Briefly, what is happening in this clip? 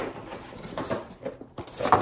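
Unboxing handling noise.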